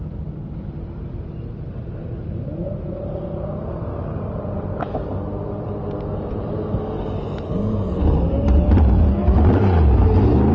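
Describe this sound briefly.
Open-wheel modified race car's engine on a practice lap, its pitch rising and falling as it is revved up and backed off through the turns.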